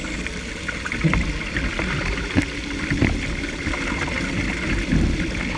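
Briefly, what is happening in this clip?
Water rushing and splashing along the hull of a Laser sailing dinghy under way in chop, with wind buffeting the microphone. Occasional sharp thumps.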